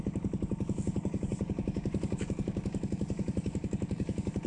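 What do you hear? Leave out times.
A small engine running steadily.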